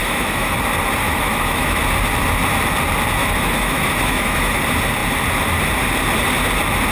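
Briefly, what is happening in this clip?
Steady rush of wind over an action camera's microphone.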